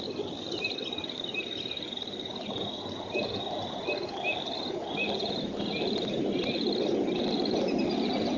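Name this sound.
frogs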